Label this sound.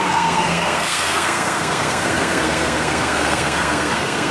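bus horn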